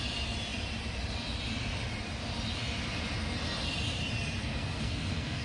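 Double-stack intermodal freight train's container well cars rolling past, their steel wheels on the rails giving a loud, steady rumble with a hiss above it.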